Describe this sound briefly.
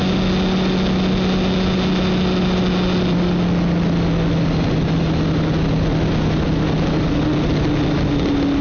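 Kawasaki Ninja 1000's inline-four engine and heavy wind noise at highway speed.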